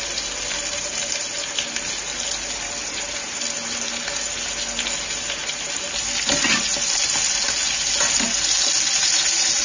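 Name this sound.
frying food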